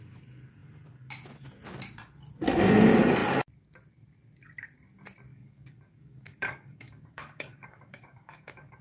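Hands scooping and squeezing fresh homemade butter out of buttermilk in a metal pot: wet splashing, squelching and dripping, heard as a run of short clicks and drips. About two seconds in there is a loud rush of noise lasting about a second that stops abruptly.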